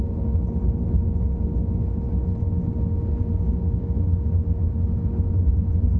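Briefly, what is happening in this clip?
Steady rumble of a narrow-gauge railway carriage running along the track, heard from on board, with wind on the microphone and a faint steady hum running through it.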